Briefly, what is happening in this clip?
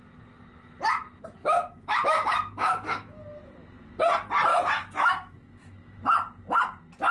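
Several small long-haired dogs barking and yapping in quick excited volleys.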